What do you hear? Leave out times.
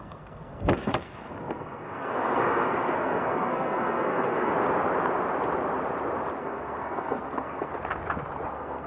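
Quarry rock blast.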